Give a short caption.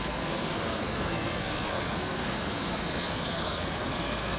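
Steady rushing of a waterfall and its river in a rock gorge, an even wash of noise.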